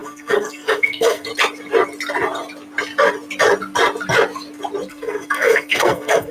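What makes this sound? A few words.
spoon and strainer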